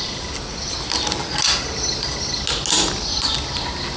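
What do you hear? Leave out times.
Small plastic and metal parts clicking and tapping as a replacement piece is pressed into the opened plastic head of a tape-binder tying tool.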